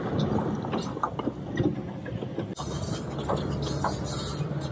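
Demolition machinery at work: a tracked excavator's engine running steadily under scattered clinks and scrapes of broken concrete rubble, with the sound changing about two and a half seconds in.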